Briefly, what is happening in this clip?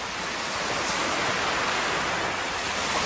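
Small waves washing in over sand.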